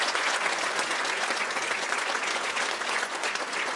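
Audience clapping steadily, a dense applause of many hands.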